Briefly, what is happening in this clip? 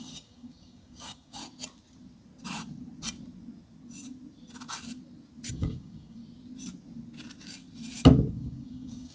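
Chef's knife slicing small peppers on a wooden cutting board: about a dozen crisp cuts, each ending in a tap of the blade on the board.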